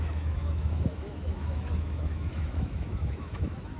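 Open-air festival-ground ambience: a steady low rumble with faint crowd voices and a few scattered knocks.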